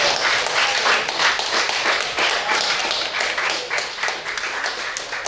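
A small group of people clapping: dense, uneven hand claps that thin out slightly in the last couple of seconds.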